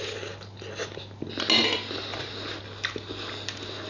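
A metal spoon clinks sharply against the bowl about one and a half seconds in, with a few lighter clicks of cutlery and dishes around it.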